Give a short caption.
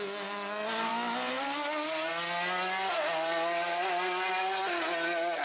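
Open-cockpit sports prototype race car's engine revving hard up through the gears and dropping in pitch on lift-off and braking for bends, over and over.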